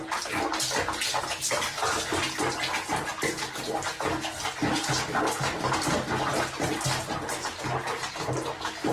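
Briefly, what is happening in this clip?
Water splashing and sloshing in a basin of foamy bath water as a cat sits and shifts in it.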